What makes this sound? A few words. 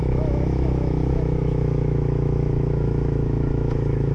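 dirt bike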